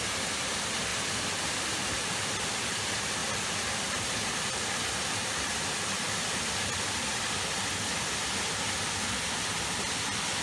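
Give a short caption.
Small waterfall pouring into a rock pool.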